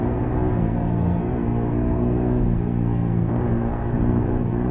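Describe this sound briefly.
Several Honda Click single-cylinder scooter engines running together on a racetrack, their pitches rising and falling and crossing as the scooters speed up, slow and pass one another over a steady engine drone.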